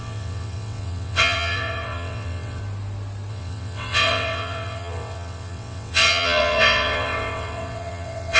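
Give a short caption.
Church tower bells swung full circle in the Valencian volteo style.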